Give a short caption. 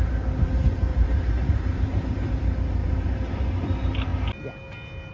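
Amtrak Genesis diesel locomotive running as it hauls a passenger train toward the station, a steady low engine rumble.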